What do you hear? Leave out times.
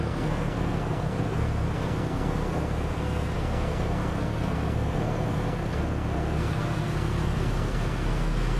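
Small motorcycle and motor scooter engines running steadily as the bikes ride along together.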